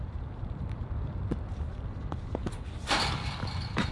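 Discus throw on a concrete circle: faint shoe scuffs and clicks as the thrower turns, a short rushing burst about three seconds in, and a sharp, loud click at the very end.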